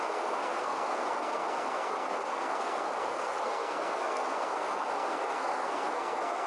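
River water rushing steadily, the current flowing fast over a broken, rippling surface.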